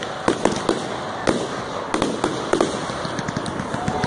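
Consumer fireworks going off: about nine sharp, irregular bangs over a steady crackling hiss of burning fountains. Near the end, sliding whistle tones start up.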